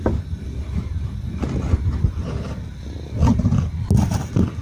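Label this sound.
handling noise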